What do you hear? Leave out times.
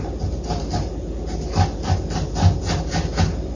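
Knife filleting a small striped bass on a wooden cutting board: faint, irregular scraping and clicking as the blade works along the fish and touches the board.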